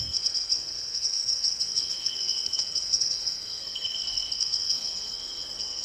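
Rainforest insect chorus: a steady high-pitched drone, with shorter, lower trills from other insects coming and going every second or so.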